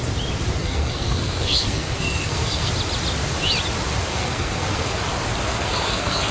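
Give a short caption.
Small rocky forest stream running, a steady even rush of water.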